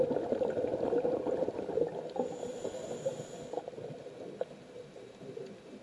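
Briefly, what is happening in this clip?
A scuba diver breathing through a regulator underwater: surges of exhaled bubbles rumbling past the camera, with short hisses of inhalation between them, about four breaths. Faint crackling clicks sound throughout.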